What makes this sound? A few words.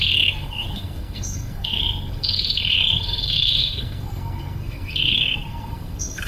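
bird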